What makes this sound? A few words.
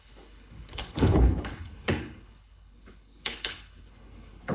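fridge door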